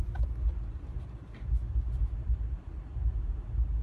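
Low, uneven rumble with a few faint clicks.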